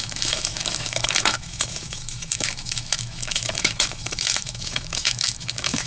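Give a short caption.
Gym chalk crushed by hand, chunks and powder squeezed and crumbled in the fingers: a dense, irregular run of crisp crunches and crackles.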